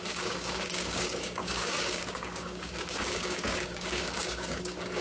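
Clear plastic bag rustling and crinkling in bursts as it is worked off a rack-mount server, with one sharp tap about three seconds in.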